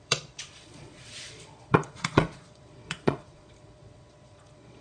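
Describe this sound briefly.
Knife and fork clinking and scraping against a plate while cutting soft cooked red peppers.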